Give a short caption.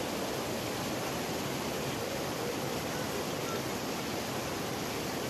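Fast mountain stream rushing over and around boulders: a steady, loud rush of white water.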